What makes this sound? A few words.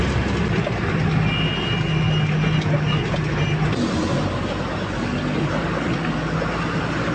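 truck engine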